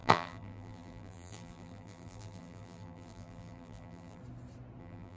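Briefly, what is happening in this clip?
Cake decorating tools being handled on a work surface: soft scraping and light clicks.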